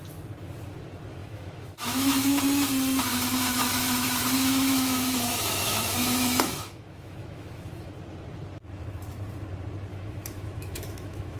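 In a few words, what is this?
blender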